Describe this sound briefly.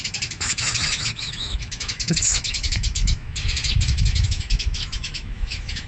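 Two cats chewing raw chicken scraps, a fast run of wet crunching and clicking as their teeth work through the meat.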